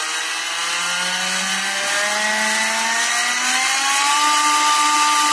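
Small yellow plastic-geared DC motor spinning a toy truck's rear axles and wheels, its whine climbing steadily in pitch as a speed controller turns it up, then holding steady at full speed from about four and a half seconds in.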